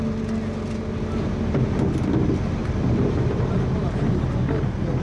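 Rear-loading garbage truck running with a steady low hum, with voices talking around it.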